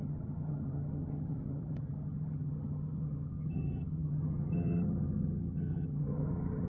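Motorcycle engine rumble and wind rush while riding, with three short beeps about a second apart near the middle. Near the end a motorcycle engine revs up, its pitch rising and growing louder.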